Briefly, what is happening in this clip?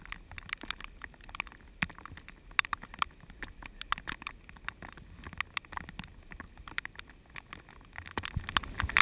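Raindrops ticking on an action camera's waterproof housing: many irregular sharp taps.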